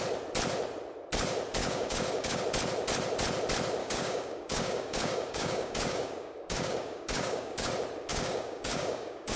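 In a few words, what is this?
rifle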